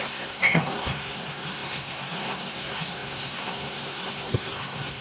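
Tomato-onion masala sizzling in oil in a kadhai while a spatula stirs and scrapes through it, with a sharp clack of the spatula about half a second in. The steady sizzle is the masala frying down to the point where the oil starts to separate.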